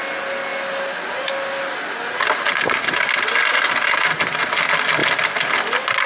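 Socket ratchet clicking rapidly while driving in 10 mm bolts to fasten the grille mounting brackets, starting about two seconds in.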